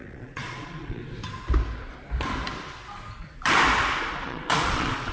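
Badminton rally: light racket hits on the shuttlecock and thuds of feet on the court, then two loud sudden noises about three and a half and four and a half seconds in, each dying away over about a second.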